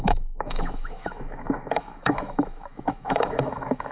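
Footsteps through wet trail mud: irregular squelches, knocks and rustles.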